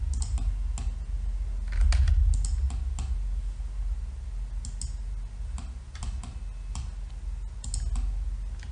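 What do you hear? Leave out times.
Scattered clicks of a computer mouse, with an occasional keyboard key press, at irregular intervals.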